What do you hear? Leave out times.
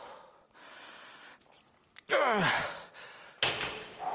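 A man breathing hard during a set on a seated leg machine.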